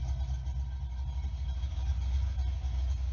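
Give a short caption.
Ford 302 (5.0 L) small-block V8 of a 1988 Mustang GT idling steadily, a deep even drone.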